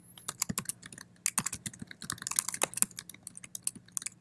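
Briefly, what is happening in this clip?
Typing on a computer keyboard.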